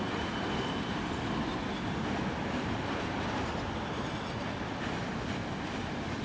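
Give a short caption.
R188 subway train rolling away around a curve on elevated track: a steady rumble of wheels and cars that slowly fades, with brief thin wheel squeals now and then.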